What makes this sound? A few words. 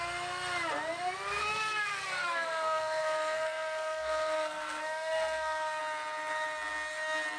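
router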